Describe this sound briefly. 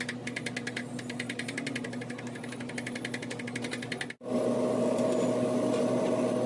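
Cobbler's hammer tapping rapidly and evenly on a rubber shoe sole set on an iron last stand, pressing the sole that has just been glued with neoprene cement.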